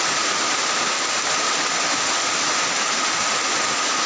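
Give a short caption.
Heavy rain falling steadily on clay-tile roofs, an even, unbroken rush of water with a steady high-pitched ring running through it.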